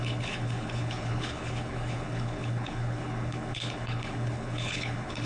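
Small clicks and rustles of a mascara package being opened and handled, with a few sharper clicks, the loudest nearly four seconds in. A steady low hum runs underneath.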